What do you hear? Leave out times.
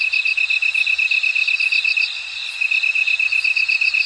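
Several crickets singing together, among them bell crickets with high ringing trills. A steady high trill overlaps higher pulsed trills that start and stop in turns.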